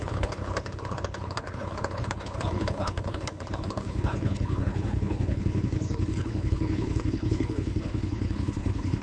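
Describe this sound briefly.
Adventure-touring motorcycle engine running steadily at idle.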